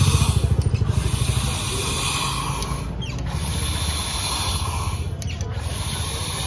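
CO₂ gas hissing from the charging nozzle of a street soda rig into a plastic bottle of ice and water, carbonating it. The hiss comes in four stretches of one to two seconds, broken by short gaps. A low rapid throbbing sits under the first second or so.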